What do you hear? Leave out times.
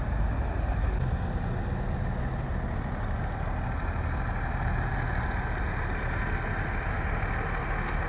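Vehicle engines idling steadily.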